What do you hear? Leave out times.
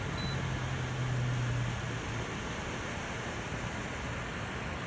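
Electric air cooler's fan running, a steady rush of air.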